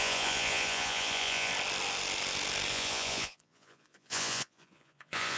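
Cordless drill driving a bolt home to tighten a metal window frame against a foundation wall: one steady run of about four seconds, then two short bursts about a second apart.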